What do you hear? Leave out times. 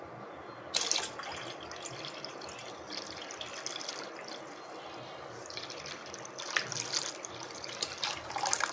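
Water from a small pump-fed pipe pouring into a stainless steel bowl already holding water, with light splashing and dripping. The flow is switched on by the IR sensor detecting a cup held in front of it.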